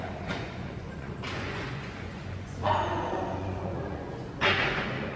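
Dogs barking a few times, sharp barks that echo in a large hall, the loudest about two and a half seconds in and near the end, over a low steady hum.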